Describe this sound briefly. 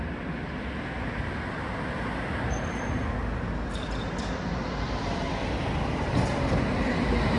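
Tram running on its rails, getting steadily louder as it approaches.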